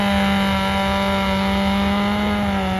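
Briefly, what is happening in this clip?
Off-road 4x4's engine revving up and down again and again as it works through the terrain.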